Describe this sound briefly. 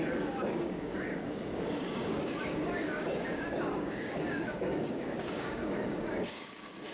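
New York City Subway Kawasaki R160B train pulling out of a station.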